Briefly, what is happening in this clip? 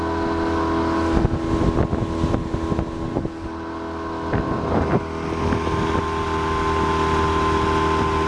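Motor of a small open aluminium boat running steadily under way, with water splashing against the hull and wind buffeting the microphone.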